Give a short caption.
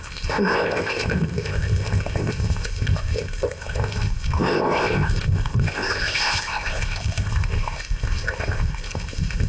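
Shallow-sea water heard underwater through a camera housing: a steady low rush with bubbling, scattered clicks and crackles, and several louder bubbling swells.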